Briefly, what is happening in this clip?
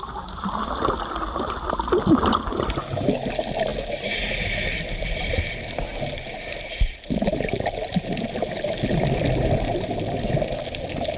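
Water sloshing and gurgling around a camera held underwater.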